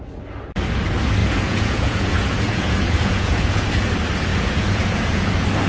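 Water pouring from a row of stone spouts into a shallow water channel: a steady splashing rush that starts suddenly a little under a second in and holds even.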